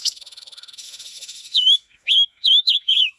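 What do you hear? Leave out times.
Silver-eared mesia singing: repeated phrases of quick slurred whistles alternating with fast, buzzy trills, in bursts separated by short pauses.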